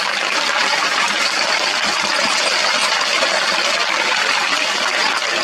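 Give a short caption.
Steady rain: a dense hiss with many small drop impacts.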